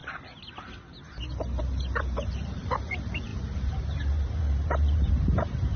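Chickens clucking in short, separate calls. About a second in, a steady low rumble comes in and stays, louder than the clucks.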